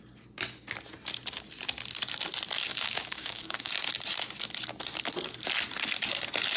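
Foil wrapper of a 2021 Absolute Football trading-card pack being torn open and pulled apart by hand: a run of crinkling, crackling rustles that starts about a second in.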